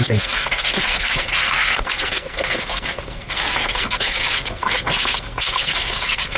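Rubbing and scrubbing strokes on the surface of a slate clock case, in bouts with a short pause partway through, getting quieter near the end.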